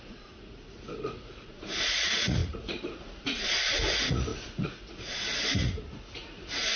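Hand-operated stand air pump inflating a balloon: four strokes of the handle starting about one and a half seconds in, each a rush of air ending in a thump at the bottom of the stroke.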